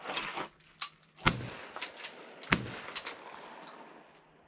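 Shotguns firing at clay targets: two loud shots about a second and a quarter apart, with a few fainter sharp cracks around them.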